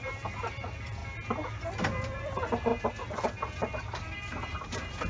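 Chickens clucking, with many short calls coming one after another.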